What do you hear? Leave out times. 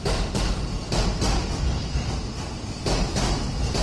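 JR E233 series electric train rolling over the points with a low rumble.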